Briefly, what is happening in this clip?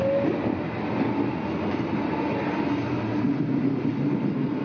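Berlin U-Bahn class H train heard from inside the car as it pulls out of a station.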